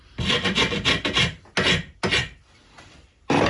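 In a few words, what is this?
file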